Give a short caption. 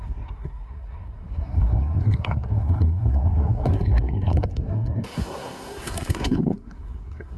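Underwater sound from a camera held below the surface.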